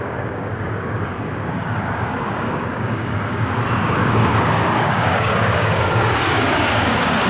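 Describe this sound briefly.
A Boeing 737 on short final passes low overhead.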